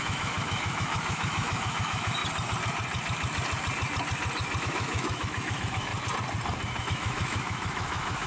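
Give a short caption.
The single-cylinder diesel engine of a two-wheel walk-behind hand tractor running steadily, its firing beating evenly and rapidly, as the tractor moves through a flooded rice paddy on iron cage wheels.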